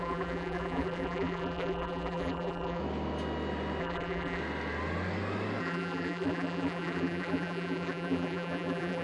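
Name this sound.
truck engine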